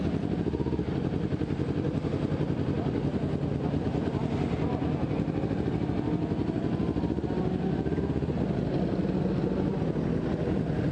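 Kawasaki Ninja 250 FI's parallel-twin engine idling steadily, heard up close.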